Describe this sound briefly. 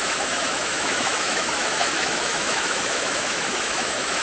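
Shallow rocky mountain stream rushing over stones in a steady, even wash.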